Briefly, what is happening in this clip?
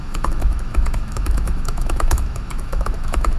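Typing on a computer keyboard: an irregular run of key clicks.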